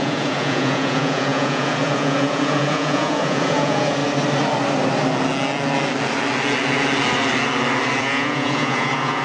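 A pack of 270-class micro sprint cars racing, several high-revving engines running together, swelling a little louder about seven seconds in.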